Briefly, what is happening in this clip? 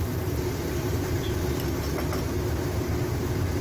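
Minced beef and garlic frying in a nonstick wok over a steady low rumble, with a few light clicks and scrapes of a plastic spatula stirring against the pan.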